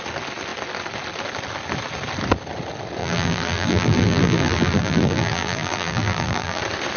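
Rain falling steadily on a terrace garden, a dense crackling hiss of drops on leaves, pots and the wet floor. A single sharp click comes about two seconds in, and a louder low rumble follows for a couple of seconds around the middle.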